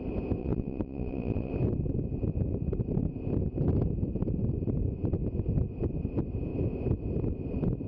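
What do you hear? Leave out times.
Motorcycle at steady cruising speed: wind rushing and buffeting on the microphone over the running engine of a 2016 BMW K1600 GTL, an inline-six, with a thin steady high whine above the rush.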